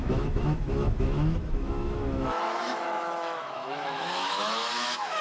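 Mazda RX-7 FD drift car at high revs, first recorded inside the cabin with loud, deep engine noise. After about two and a half seconds it is heard from trackside, the engine revving up and down while the tyres squeal in a slide.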